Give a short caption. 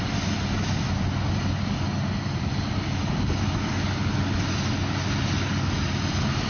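Diesel engines of Kubota rice combine harvesters running steadily while cutting and threshing rice: a constant low engine hum with a broad rushing noise over it.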